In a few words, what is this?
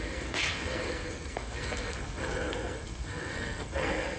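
breathing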